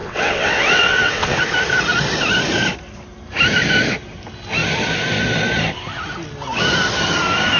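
Radio-controlled scale crawler's electric motor and gearbox whining over a hiss, in several bursts of throttle with short pauses between them, the pitch wavering with the load.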